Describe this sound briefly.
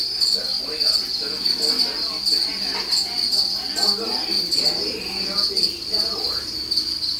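Crickets chirping in a continuous high-pitched trill that holds one pitch throughout.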